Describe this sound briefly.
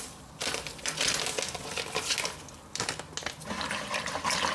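Paper towels crinkling and rustling as rubber-gloved hands handle them, with scattered clicks and small knocks.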